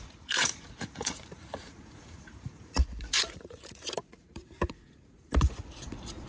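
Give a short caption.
Hatchet chopping a plank into kindling on a chopping block: a series of about a dozen sharp, irregular chops and cracks of splitting wood.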